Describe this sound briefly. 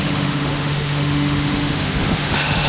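A vehicle engine running, with road and wind noise.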